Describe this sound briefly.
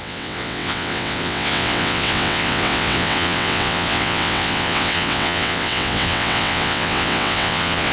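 A large flock of racing pigeons bursting out of a transport truck's crates.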